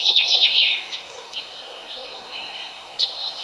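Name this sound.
bird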